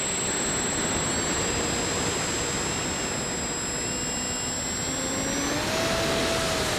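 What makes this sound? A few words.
RC plane motor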